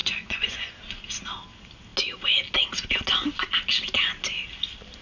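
A woman whispering close to a microphone in ASMR style, in short breathy phrases broken by small clicks.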